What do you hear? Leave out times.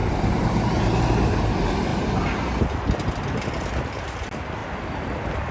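City bus moving through street traffic close by, its engine and tyre noise over the general traffic sound.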